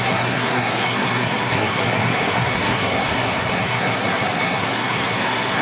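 Steady rushing noise from the stove: a range hood fan and a gas burner under a large stockpot of boiling pork-bone broth, with a faint low hum.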